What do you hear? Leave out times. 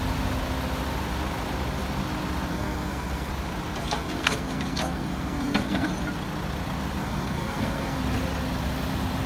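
Heavy diesel engines of an excavator and dump truck running steadily while the excavator loads soil into the truck bed. Several louder heavy rumbles come and go.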